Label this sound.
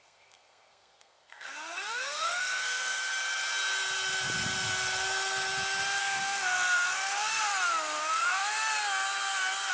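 chainsaw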